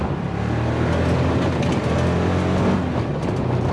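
Side-by-side UTV engine running under way, heard from inside the open cab as a steady low hum, with wind on the microphone.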